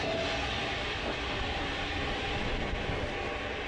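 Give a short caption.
A steady rushing, hissing noise.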